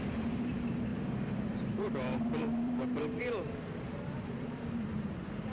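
Road traffic with motorcycle engines running close by: a steady low engine hum over the traffic noise, with brief voices between about one and a half and three and a half seconds in.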